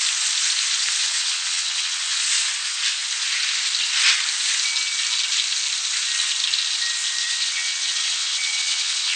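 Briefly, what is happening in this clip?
Flour-battered duck pieces deep-frying in hot oil in a wok: a steady sizzling hiss with scattered crackling pops.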